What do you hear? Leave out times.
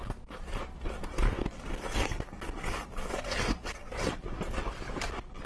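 Close-miked biting and chewing of a chunk of coloured frozen ice, a dense, continuous run of crunches and crackles.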